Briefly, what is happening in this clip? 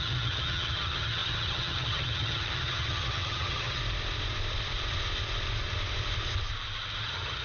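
Racing kart engine on a cadet kart at race pace.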